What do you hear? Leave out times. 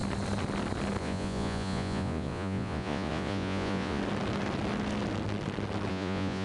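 Quadcopter drone's electric motors and propellers humming steadily close to its onboard microphone, with a thin high whine over the hum and wind noise on the mic.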